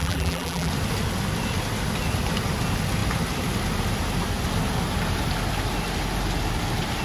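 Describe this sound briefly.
Hail and heavy rain falling and pattering on flat garage roofs and wet pavement, a dense steady hiss.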